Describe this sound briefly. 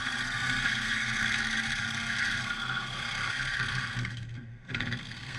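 Gouge cutting the face of a spinning zebrawood platter on a wood lathe: a steady scraping hiss from the cut over a low motor hum.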